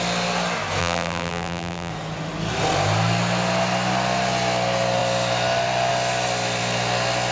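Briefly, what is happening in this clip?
Gas-powered backpack leaf blower running steadily at high throttle, blowing snow off a pickup truck.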